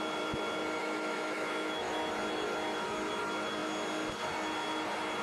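Ship's engine-room machinery running: a steady, loud hiss with several thin steady whining tones over it.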